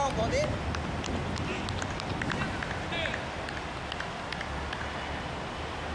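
Players' voices calling briefly across an open cricket ground, loudest near the start, over a steady low rumble, with scattered light clicks.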